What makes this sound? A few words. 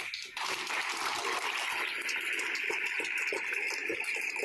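audience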